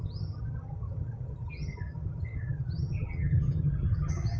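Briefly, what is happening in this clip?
Small birds chirping among trees.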